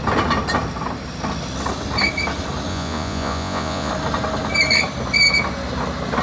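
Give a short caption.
Caterpillar D5M LGP bulldozer's diesel engine running steadily.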